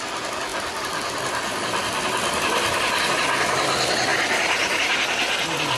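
O gauge model Hudson steam locomotive pulling passenger cars along the track, running past close by. The sound grows louder to a peak about halfway through, then eases off.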